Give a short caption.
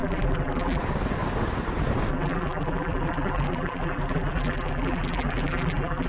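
Loud, steady wind noise buffeting the microphone, a dense low rumble with no let-up, as from a camera carried at speed in the open air.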